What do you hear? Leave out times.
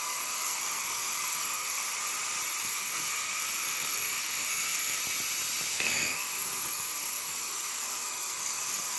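CNC machining centre plunge milling a slot in stainless steel with a 32 mm four-insert plunge mill: a steady, loud cutting noise with a constant high whine.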